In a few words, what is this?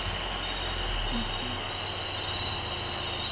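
insect chorus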